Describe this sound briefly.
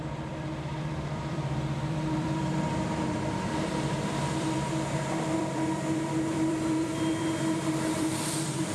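JR Freight DF200 diesel-electric locomotive approaching and passing with a steady engine drone.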